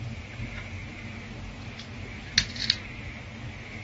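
A couple of quick small plastic clicks a little past halfway, from the shell of a Renault hands-free key card being handled and pressed together, over faint room hum.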